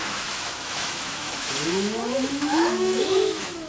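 Paper rustling as a gift bag is unpacked, then about two seconds in several voices join in a long drawn-out 'ooh' that rises and holds for about two seconds.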